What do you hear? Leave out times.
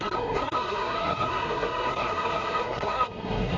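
Tornado winds rushing around the armoured Tornado Intercept Vehicle.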